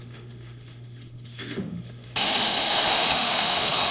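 Cordless electric ratchet running steadily as it drives in the Torx bolts of a motorcycle's rear brake rotor. It starts suddenly about halfway in, after a few quiet handling sounds.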